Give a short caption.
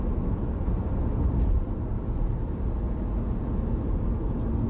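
Car driving on the road, heard from inside the cabin: steady road and engine noise, mostly a low rumble.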